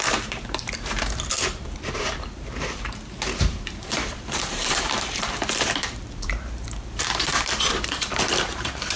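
Chip bag crinkling and rustling as it is handled, mixed with the crunch of chips being chewed, in short irregular bursts.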